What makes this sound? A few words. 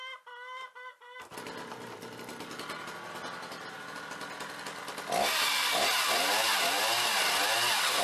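chainsaw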